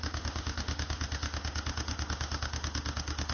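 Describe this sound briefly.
1954 John Deere 40's two-cylinder gasoline engine idling steadily with an even, rapid firing beat, warming up after a cold start.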